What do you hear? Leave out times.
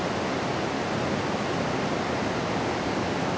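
Steady rushing of flowing river water, an even hiss that doesn't change.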